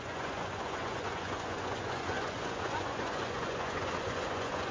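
Steady rain falling on a grass field.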